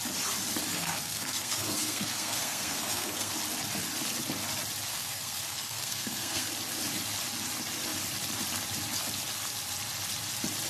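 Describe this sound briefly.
Semolina-and-sugar-syrup mixture bubbling in a pan as a spatula stirs it, cooking off its water over a medium-to-high flame.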